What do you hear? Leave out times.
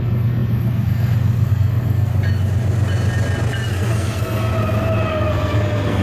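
Freight train cars rolling past with steady wheel noise.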